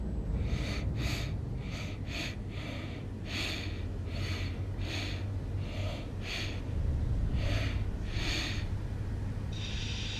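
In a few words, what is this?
breathing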